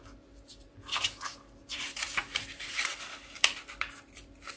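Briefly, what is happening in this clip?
A sheet of origami paper being folded and creased by hand: short bursts of crinkling and rustling paper, coming in several clusters with quiet gaps between.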